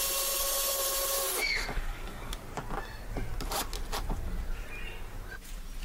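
Cordless drill driver running steadily for about two seconds as it drives a large screw through the plastic shed roof panel into its support, then stopping. Faint scattered clicks and taps follow.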